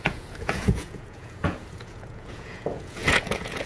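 Packaging being handled in a cardboard box: the bubble-wrap insulation liner is pulled back and plastic-wrapped meat packages are shifted, giving scattered short rustles and scrapes. There is a quieter stretch in the middle and a louder rustle near the end.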